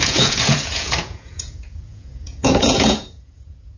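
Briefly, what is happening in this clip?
Scattered knocks and light metallic clinks of hand tools and small chainsaw parts being picked up and set down on a workbench.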